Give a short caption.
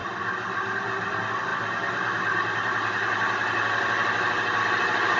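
A 1955 Frigidaire Imperial Unimatic washer spinning up in its spin cycle with an empty tub: a steady motor-and-drive whir that grows louder as the tub accelerates.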